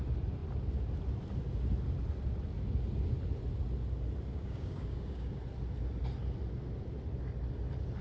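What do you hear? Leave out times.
Ferry under way: a steady low rumble of engine and water noise, with wind buffeting the microphone.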